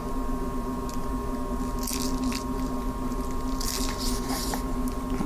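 A steady low electrical hum, with a few faint brief handling noises about two and three and a half seconds in.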